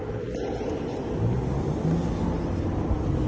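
Steady low rumble and wind noise while riding a Lime electric scooter along a road: wheels rolling on asphalt, with air rushing over the microphone.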